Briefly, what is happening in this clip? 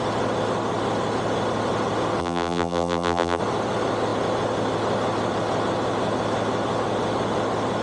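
Ship's Wärtsilä diesel engine running at a steady speed: a loud, unchanging mechanical noise over a constant low hum.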